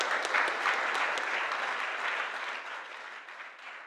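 Audience applauding at the end of a talk, strongest about half a second in and then slowly fading.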